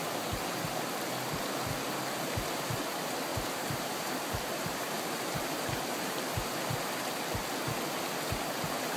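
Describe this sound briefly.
A small rocky mountain stream rushing and splashing over boulders in a small cascade, in one steady, unbroken flow.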